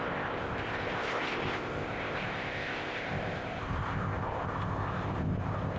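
Moving vehicle heard from inside the cabin on a rough dirt road: a steady low engine hum under a constant rush of road and wind noise.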